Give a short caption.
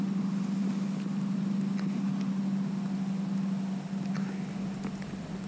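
A snook and a topwater lure knocking and clicking now and then against a plastic kayak hull while the fish is unhooked, over a steady low hum.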